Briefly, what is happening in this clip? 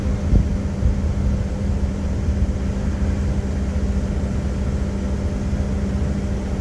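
Steady mechanical hum over an even background of street noise.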